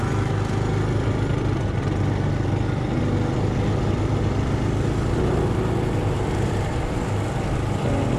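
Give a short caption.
Small minibike engines running steadily while riding at cruising speed.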